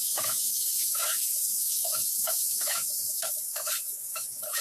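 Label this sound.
frying pan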